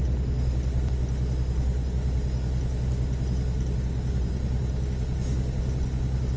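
Steady low drone of engine and road noise heard from inside a vehicle's cabin while it drives along a highway.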